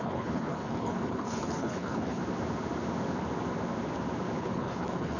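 Steady road and engine noise inside a moving car's cabin at highway speed.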